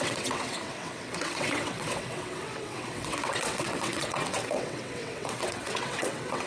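Water splashing and sloshing in a plastic tub as an iguana paddles and thrashes in it. It comes as irregular small splashes and light knocks, a few each second.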